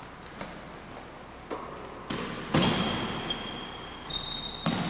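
A basketball bouncing and thudding on a hardwood gym floor, several separate sharp hits ringing in the large hall, the loudest nearly three seconds in. A thin, steady high whine runs through the second half.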